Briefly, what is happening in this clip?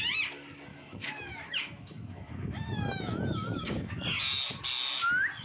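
A white male Indian ringneck parakeet calling: a run of short whistled chirps and sweeping, wavering whistles.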